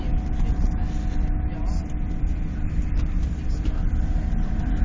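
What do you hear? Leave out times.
Interior noise of an SJ X2000 high-speed electric train running at speed, heard from inside the passenger car: a steady low rumble with a few steady humming tones held over it.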